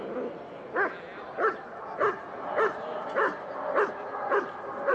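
A male German Shepherd barking steadily and rhythmically at a protection helper, about a bark every 0.6 seconds, starting about a second in: the hold-and-bark, where the dog stays on the helper and barks instead of biting.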